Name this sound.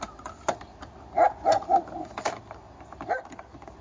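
dog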